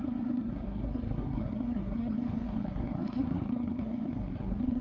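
Small outboard motor pushing a kayak along at a steady cruise of about five to six miles an hour, running with an even, unchanging hum.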